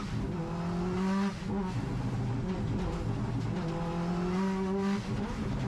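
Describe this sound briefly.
Subaru rally car's flat-four engine at racing pace, heard inside the stripped cockpit.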